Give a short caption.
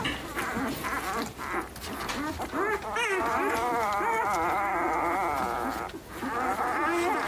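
Eight-day-old Dalmatian puppies squeaking and whimpering.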